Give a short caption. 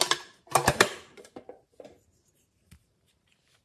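A small plastic cosmetic bottle with a gold cap being handled close to the microphone.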